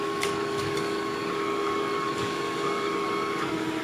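Ultimaker 3D printer running a print, its stepper motors giving a steady hum of held tones that shift pitch about three and a half seconds in. A single light click comes about half a second in.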